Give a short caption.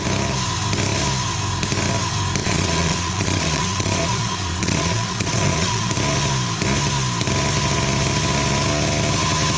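Wright B-520 reciprocating saw's 115 cc two-stroke engine running on the bench, its speed rising and falling over and over as the throttle is worked.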